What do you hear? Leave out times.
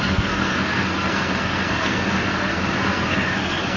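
A massive flock of geese in flight, calling all at once as a dense, continuous clamour, with a few closer, louder calls standing out. A steady low engine hum runs underneath.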